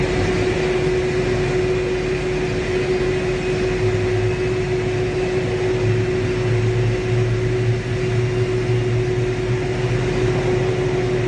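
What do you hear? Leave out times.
Steady turbine whine and rumble from a stationary Ilyushin Il-76TD-90VD cargo jet, with one constant tone over a continuous rushing noise.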